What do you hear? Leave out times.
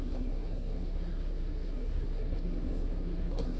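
Volkswagen Passat R36's 3.6-litre VR6 engine idling, a steady low rumble, with the air conditioning running at full fan.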